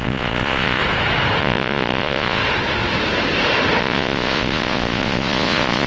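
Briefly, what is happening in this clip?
Boeing 767's twin turbofan engines at take-off power as the airliner climbs out and passes.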